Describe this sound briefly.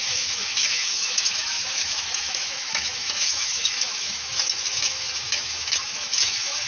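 Shrimp sizzling in a hot frying pan while being stirred, the utensil scraping and tapping against the pan many times over a steady high hiss.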